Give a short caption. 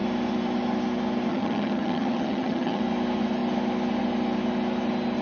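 Miele Novotronic W921 washing machine in its spin cycle, the drum spinning at a steady speed. It makes a constant hum at one unchanging pitch over a rushing noise.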